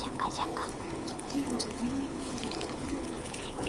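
Toothbrush bristles scrubbing a Maine Coon cat's teeth while the cat chews at the brush: a run of short, dry scratching clicks, with a brief soft voice-like sound about half a second in.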